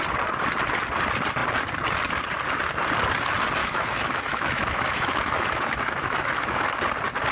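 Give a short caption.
Steady rushing hiss of wind and road noise from riding a scooter at cruising speed, with no clear engine note and no change in level.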